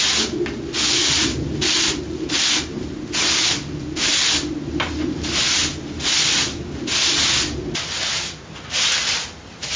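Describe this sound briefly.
Straw broom sweeping fine grit across an end-grain wood block floor, working it into the joints.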